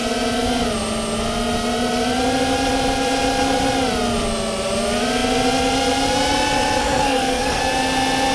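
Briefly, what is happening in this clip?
Brushless motors and propellers of a QAV210 racing quadcopter, heard from its on-board camera.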